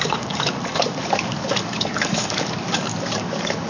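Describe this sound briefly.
A dog lapping water from a plastic bowl.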